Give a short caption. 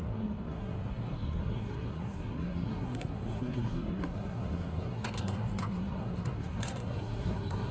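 GEPRC CineLog 35 cinewhoop's motors whining, the pitch rising and falling with the throttle.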